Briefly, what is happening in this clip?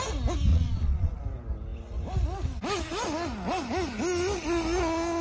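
Electric RC buggy's motor whining, its pitch swooping up and down quickly with the throttle.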